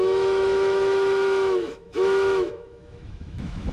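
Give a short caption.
Steam whistle on a 3/4-scale Case 65 hp steam traction engine blown by its pull cord.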